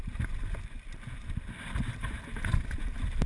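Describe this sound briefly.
Wind rushing over an action camera's microphone as a downhill mountain bike runs over a bumpy dirt and gravel trail, with frequent rattles and knocks from the bike over the bumps.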